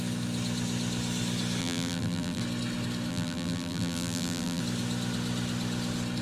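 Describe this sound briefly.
Small cue-repair lathe running with a steady hum while a cue shaft is wet-sanded on it.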